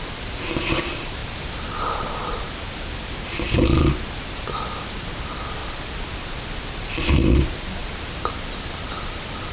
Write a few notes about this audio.
inside my grand mas sleeping room at her death bed, listening to the breathing in the night of her final farewell. soundmap nrw - social ambiences and topographic field recordings